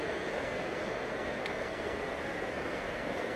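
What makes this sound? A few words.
creek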